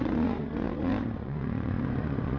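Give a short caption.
Dirt bike engine running under load, its pitch rising and falling with the throttle.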